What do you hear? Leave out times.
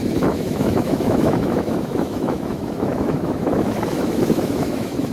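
Sea waves breaking and foamy wash running up a sandy beach, a steady surf with wind buffeting the microphone.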